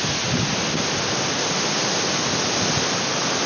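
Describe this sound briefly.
An even, steady rushing hiss of a dust storm's strong wind, heard from behind a window.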